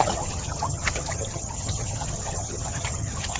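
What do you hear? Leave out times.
River water lapping and trickling against a moored wooden boat.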